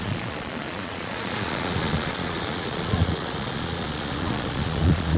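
Ocean surf breaking and washing over a rocky, boulder-strewn shore, with wind buffeting the microphone in gusts, strongest near the end.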